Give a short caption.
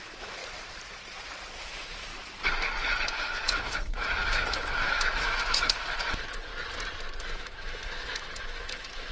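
Electric anchor windlass hauling in the anchor chain.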